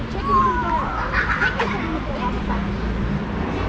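Outdoor voices of people talking, with a brief louder call about half a second to two seconds in.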